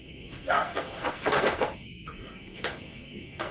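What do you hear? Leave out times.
A handful of short, sharp knocks of metal baking trays being slid onto oven racks, over a steady high-pitched chirring of crickets.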